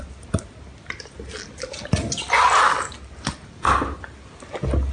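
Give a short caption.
Wet squelching and dripping of a slime-soaked grey sock on a foot being worked in a bucket of green slime, with scattered small wet clicks.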